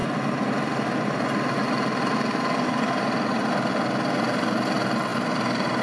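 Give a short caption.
Bizon Z056 combine harvester's diesel engine running steadily under load with its threshing machinery turning.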